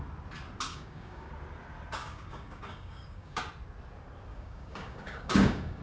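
Steel knocking and clanking as tools work on a Hummer H3's front suspension to free the upper control arm. There are about five separate knocks at uneven intervals, the loudest near the end.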